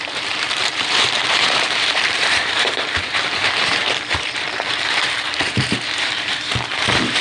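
Black plastic courier pouch crinkling and rustling as hands pull it open, with a few short knocks.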